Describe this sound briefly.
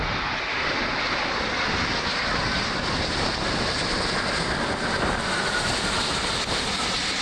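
Airbus A350-1000's Rolls-Royce Trent XWB-97 turbofans on final approach, passing low overhead: a loud, steady jet rush with a high whine that drops in pitch as the aircraft goes by.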